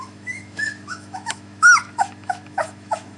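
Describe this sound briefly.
Three-week-old Dalmatian puppy whimpering.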